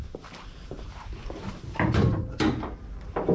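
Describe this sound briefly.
A series of separate knocks and clunks, unevenly spaced, some with a short metallic ring, from handling a car's bare body panels; the last ones come as the bonnet is lifted open.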